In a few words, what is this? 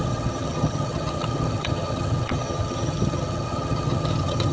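room hum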